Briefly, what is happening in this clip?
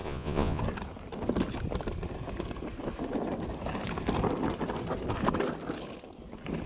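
Mountain bike riding fast down a dirt singletrack, heard from a camera on the rider: wind buffeting the microphone over a steady rumble of tyres on the trail and the rattle of the bike, rising and falling with the terrain.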